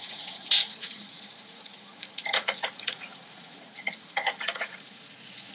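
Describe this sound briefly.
Mutton gola kababs with onions and green chillies sizzling on a hot sizzler plate.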